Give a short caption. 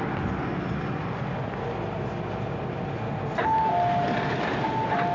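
MTR Tsuen Wan line M-Train running at a station, heard from on board as a steady rumble of motor and wheels on rail.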